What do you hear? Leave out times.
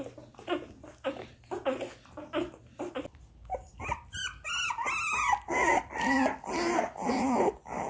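Litter of newborn puppies, a few days old, whimpering and squealing.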